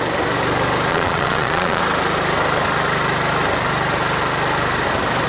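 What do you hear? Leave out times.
John Deere STX46 riding mower engine running steadily after its PTO switch was rewired.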